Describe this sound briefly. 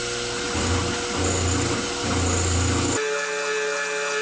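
Small CNC milling machine cutting aluminium: bursts of cutting noise.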